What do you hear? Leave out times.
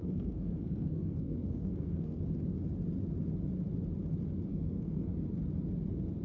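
Steady low cabin noise of an Airbus A320neo in flight, heard at a window seat over the wing: engine and airflow rumble at an even level.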